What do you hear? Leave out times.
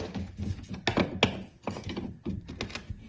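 Screwdriver scraping and chipping at rust and dirt around a VW Karmann Ghia's wiper spindle, a run of short scratchy strokes and small knocks of metal on metal.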